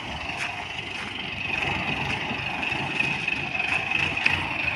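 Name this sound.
pickup truck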